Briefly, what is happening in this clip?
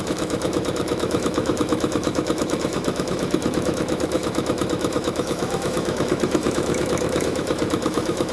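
Janome Skyline S9 sewing machine stitching free-motion with a spring-loaded darning foot, needle going up and down in a rapid, even rhythm without a break.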